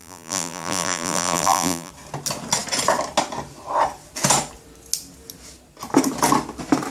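Hands opening a small wire connector and handling hand tools at a workbench: clicks, rustles and light metallic clatter in several bursts with short pauses between.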